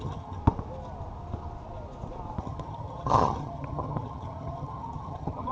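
A basketball dribbled on an outdoor asphalt court: sharp bounces at the start and about half a second in, then fainter knocks. Near the end a player shouts.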